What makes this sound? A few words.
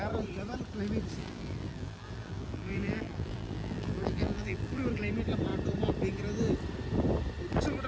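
motorcycle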